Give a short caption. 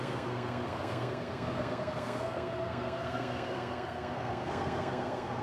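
Metro train running through the station.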